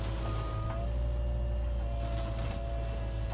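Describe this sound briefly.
Cat 303.5 mini excavator working: its engine runs steadily with a steady hydraulic whine, a couple of knocks, and a few short high beeps.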